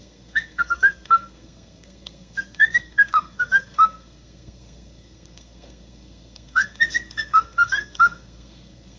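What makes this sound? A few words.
cockatiel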